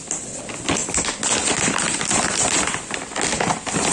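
Clear plastic bag crinkling as it is handled and opened: lighter at first, then a dense run of quick crackles from about a second in.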